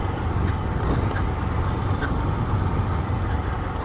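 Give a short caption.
Honda CG 160 Fan's single-cylinder four-stroke engine running steadily at cruising speed on a dirt road, with wind rushing over the microphone and a few faint ticks.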